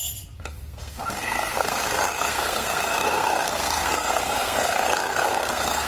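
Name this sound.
hand mixer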